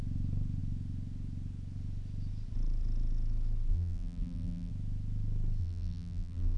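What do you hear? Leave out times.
Cheetah purring loudly and close up.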